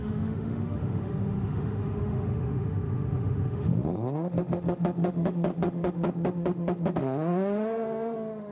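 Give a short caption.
Rally-sprint cars' engines revving hard and pulling away, the pitch climbing and dropping through gear changes.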